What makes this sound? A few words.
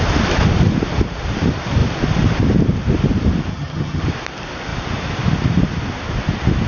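wind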